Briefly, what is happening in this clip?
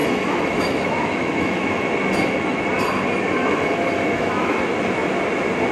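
Vande Bharat Express electric trainset at close range: a steady hum with a thin high whine and occasional faint clicks.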